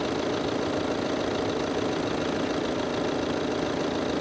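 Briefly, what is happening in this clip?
An engine idling: a steady, unchanging mechanical drone.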